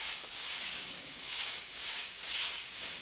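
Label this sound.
airbrush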